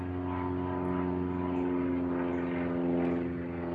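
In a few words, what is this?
engine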